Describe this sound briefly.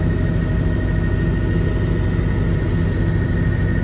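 Helicopter in flight heard from inside the cabin: a loud, steady low drone of the rotors and engine with a thin, constant high whine above it.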